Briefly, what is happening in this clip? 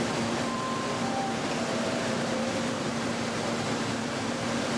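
DMG Mori Seiki 11-axis mill-turn machining center running with a steady mechanical hum.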